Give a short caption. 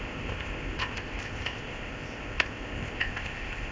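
Close-up chewing of crispy pata (deep-fried pork leg), with irregular crunches of the crackling skin.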